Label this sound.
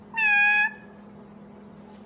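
parrot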